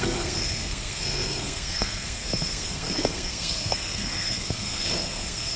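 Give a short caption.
Cow being milked by hand, milk squirting into a steel pail, with a few soft irregular clicks.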